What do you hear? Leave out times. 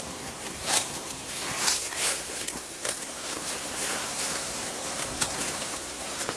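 Steady outdoor background hiss with irregular soft rustles and clicks, scattered throughout, from close handling and movement.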